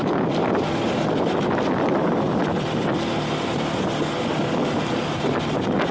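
Steady wind rushing over the microphone of a vehicle moving at speed, with the low, even hum of its engine underneath.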